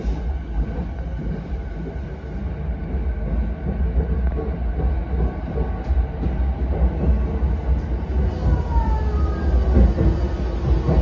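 Yokosuka Line electric train heard from inside the car as it pulls away and picks up speed. The rumble of wheels on rail grows steadily louder, under a faint whine from the traction motors that climbs in pitch.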